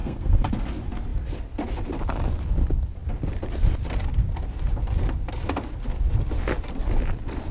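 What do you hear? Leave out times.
Thin stainless steel stove chimney pipe being handled as wire rings are slid and pushed over it: scattered light metallic clicks and scrapes at irregular times, over a low rumble.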